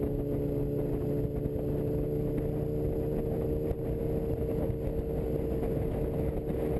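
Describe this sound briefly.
1984 BMW R100RS's air-cooled flat-twin engine running steadily at highway cruising speed, with a steady rush of wind and road noise.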